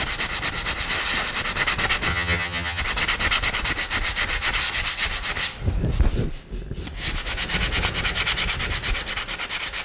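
Hand sanding of polyester feather-fill primer on a car dash panel, the sandpaper held flat under the palm and rubbed in quick back-and-forth strokes. The strokes pause about five and a half seconds in with a brief low thump, then start again.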